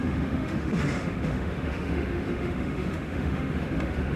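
Low, steady rumble from a trolleybus being pushed along through snow, with one sharp knock about a second in.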